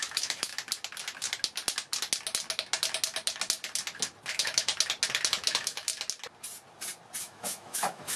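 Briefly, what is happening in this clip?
Aerosol spray-paint can being shaken and sprayed over car grille parts.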